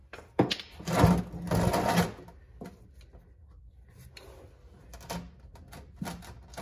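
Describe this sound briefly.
Hand tools clicking and scraping against the steel rear differential cover as it is worked loose.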